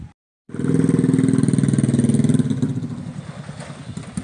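A motorcycle engine running close by, its exhaust pulsing quickly. It cuts in abruptly after a brief silence, holds loud and steady for about two seconds, then fades gradually before cutting off suddenly.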